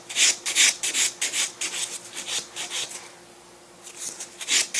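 Nail buffer block rubbing back and forth over the top of a cured acrylic nail with a gel-and-glitter backfill, smoothing the surface. Quick scratchy strokes come about three or four a second, stop for about a second after three seconds, then start again.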